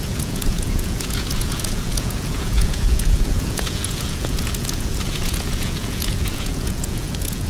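Wood fire crackling, with scattered sharp pops over a steady low rumble that swells briefly about three seconds in.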